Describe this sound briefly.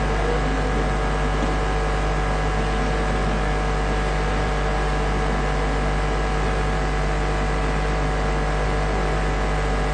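Steady hum and hiss.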